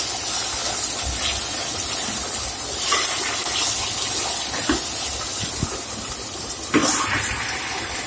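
Tomato and onion masala sizzling steadily in a pot on a gas burner, with a wooden spatula stirring and scraping through it in small clicks. About six and a half seconds in, marinated chicken pieces are tipped into the pot with a soft thump.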